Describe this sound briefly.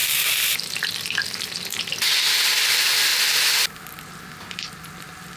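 Hot oil sizzling in pans as breaded cutlets and chicken fry, in a few cut-together clips.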